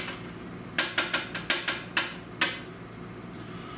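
A plastic spatula knocking against a nonstick frying pan while browned ground beef is scooped out: one sharp tap, then a quick run of about eight knocks about a second in.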